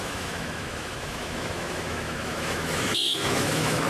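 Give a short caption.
Toyota LandCruiser 76 Series' V8 turbo-diesel engine working under load as the vehicle climbs a rutted dirt track, growing louder as it comes closer.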